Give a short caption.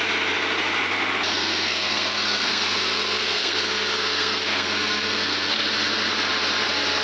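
Tata Hitachi hydraulic excavator's diesel engine running steadily under working load close by, as the machine digs and swings its bucket.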